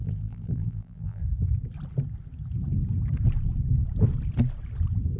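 Water slapping and splashing against a fishing kayak's hull on choppy water, with a steady low rumble of wind on the microphone and scattered sharp knocks.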